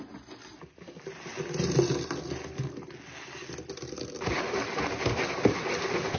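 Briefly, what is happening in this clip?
Soapy scrub sponge rubbing and scraping on the plastic of a spin mop bucket, in long stretches of back-and-forth scrubbing.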